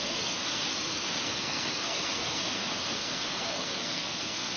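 Steam locomotive letting off a steady, loud hiss of escaping steam.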